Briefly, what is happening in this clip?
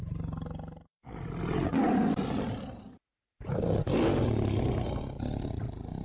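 A big cat's deep roars, three long ones in a row with short pauses between.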